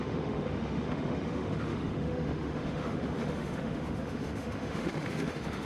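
A heavy vehicle's engine idling steadily, with a fine low pulsing and an even hum.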